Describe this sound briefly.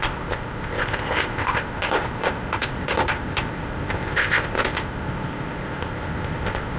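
Japanese quail dust bathing in a plastic tub of fine sand. It comes in several short bursts of quick scratching and rustling as the bird wriggles and flicks sand through its feathers and against the tub.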